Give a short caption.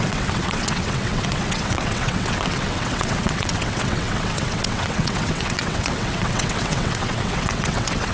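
Steady rain falling, mixed with the scattered sharp crackles of a wood fire.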